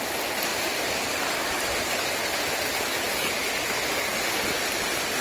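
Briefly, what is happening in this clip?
Running water, a steady unbroken rush with no pauses or changes.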